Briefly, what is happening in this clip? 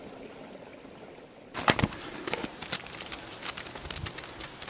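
A creek trickling faintly through an opening in its ice.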